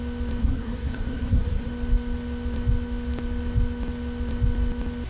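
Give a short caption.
A steady electrical hum: one low tone with its overtones.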